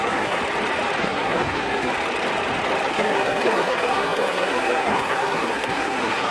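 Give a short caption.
Polly 2 miniature live-steam locomotive running steadily, heard close from the riding truck behind it: continuous quick chuffing from the exhaust mixed with the rattle of wheels on the rails.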